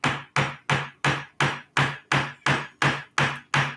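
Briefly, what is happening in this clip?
Claw hammer tapping a nail into a small block of wood, nailing a wooden wing onto a model plane's body.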